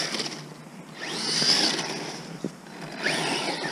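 Electric RC monster truck under throttle in snow: the motor whine rises in pitch in three bursts, with the wheels churning snow, and a couple of short knocks in between.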